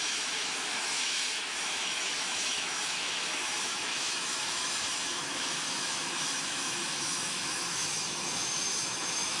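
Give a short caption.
Airbus A320 jet engines at taxi power as the airliner rolls slowly past: a steady high whine over a broad rush.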